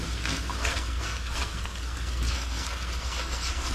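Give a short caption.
Spatula stirring and scraping a thick mixture of condensed milk, ghee and powdered milk in a hot wok, with a faint sizzle and scattered light scrapes. A low steady hum runs underneath.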